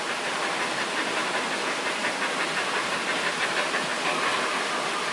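Steady background hiss with no distinct event, the same noise bed that runs under the surrounding speech.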